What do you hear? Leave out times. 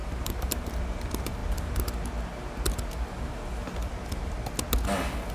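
Typing on a computer keyboard.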